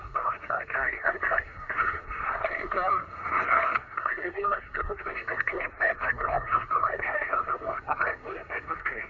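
A distant amateur station's voice received on 20 m single-sideband through a Yaesu FT-857D's speaker: thin, band-limited speech over a bed of static, a long-haul HF signal with a noticeable multipath echo.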